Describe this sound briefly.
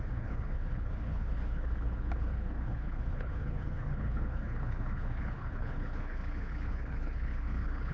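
Backhoe loader's diesel engine running steadily, a low hum.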